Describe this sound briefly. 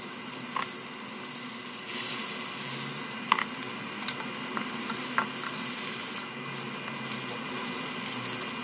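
Wagyu beef patty sizzling as it fries in hot fat in a cast-iron skillet: a steady hiss of frying with scattered small pops.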